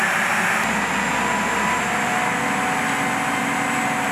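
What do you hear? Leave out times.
Crane engine running steadily while it hoists a roller coaster car, with faint drifting whines over the machine noise.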